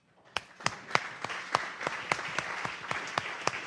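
Audience applauding, starting about half a second in, with sharp single claps standing out at a steady pace of about three a second.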